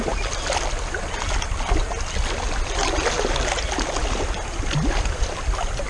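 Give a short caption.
Small waves lapping and splashing at a rocky lake shore, with wind rumbling on the microphone.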